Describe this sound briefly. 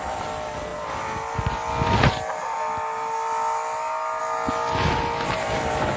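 Car engine sound running at a fairly steady pitch.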